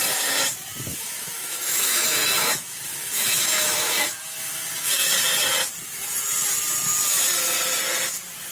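Hand rubbing in strokes across the wet, soapy face of a granite slab: about five scraping strokes of roughly a second each, with short pauses between.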